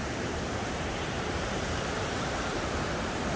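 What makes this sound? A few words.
waterfall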